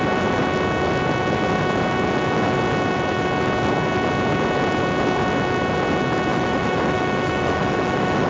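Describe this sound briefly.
Parrot Disco fixed-wing drone's electric pusher motor and propeller running at a constant high throttle. A steady, unchanging whine sits over a heavy rush of wind noise as the drone holds high-speed flight.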